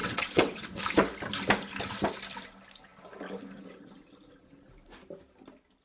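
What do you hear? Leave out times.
Water poured from a jug in several pours.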